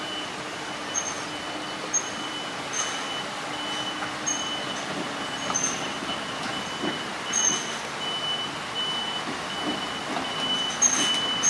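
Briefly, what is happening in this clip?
Scania articulated lorry reversing with its reverse alarm beeping in a rapid, steady high-pitched pulse over the engine running.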